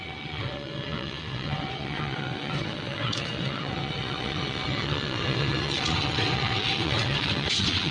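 KAI CC 201 diesel-electric locomotive approaching and passing close by, its engine and wheels on the rails growing steadily louder to a peak near the end. Behind it, a level-crossing alarm sounds two alternating tones over and over.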